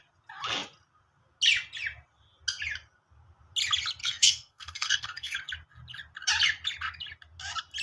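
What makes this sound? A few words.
budgerigar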